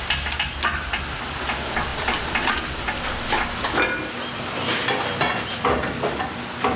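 Scattered metal clinks and knocks as the John Deere 550 dozer's engine, freed from the bell housing, is shifted and eased out on a lift, over a low rumble that drops away about halfway through.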